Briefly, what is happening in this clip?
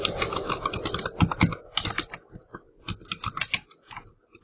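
Touch typing on a computer keyboard: quick runs of keystroke clicks, a word at a time, broken by short pauses between words.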